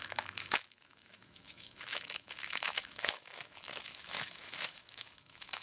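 Clear plastic shrink wrap crinkling and tearing in irregular crackles as it is peeled by hand off a wrapped stack of trading-card packs.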